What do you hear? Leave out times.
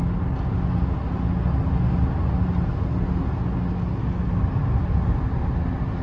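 Steady road noise inside a car's cabin while cruising at highway speed: an even low rumble of tyres and engine with a faint steady hum.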